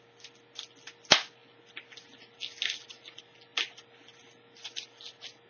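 Plastic bubble wrap crinkling and crackling as it is cut open with a knife and unwrapped, with a few sharp snaps. The loudest snap comes about a second in.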